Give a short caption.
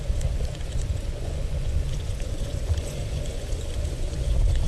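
Underwater ambience picked up by a submerged camera: a steady, muffled low rumble of moving water with scattered faint clicks and crackles.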